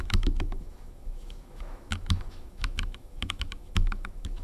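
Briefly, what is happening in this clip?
Fast, continuous typing on a NuPhy Halo75 mechanical keyboard fitted with NuPhy NightBreeze linear switches and PBT double-shot keycaps.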